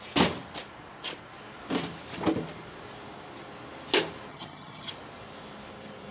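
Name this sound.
banging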